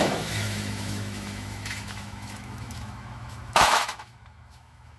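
Loose screws rattling and clattering onto a metal tray, loudest in one sharp clatter about three and a half seconds in, over a steady low hum.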